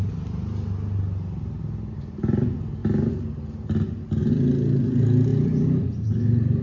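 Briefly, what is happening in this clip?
Motor vehicles passing on a nearby road, engines rumbling. Several pass one after another.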